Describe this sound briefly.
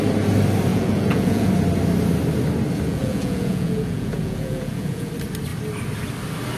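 Motor vehicle engine and road noise while driving in street traffic, with motorcycles among it; the engine pitch rises and falls as the vehicle speeds up and slows.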